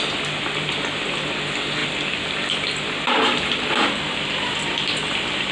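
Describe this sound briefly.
Breaded chicken nuggets deep-frying in hot oil in a kadai: a steady sizzle of bubbling oil.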